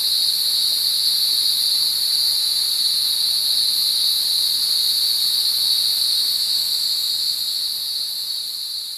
魚池鄉五城村, Taiwan - Cicada and stream sounds
Cicada and stream sounds
Zoom H2n Spatial audio
Yuchi Township, 華龍巷43號, 14 July 2016